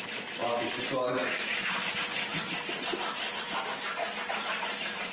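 Repeated rubbing of a drawing tool on paper, a scratchy stroke about four times a second, as when laying down or rubbing away charcoal or graphite. A short voice sound comes in near a second in.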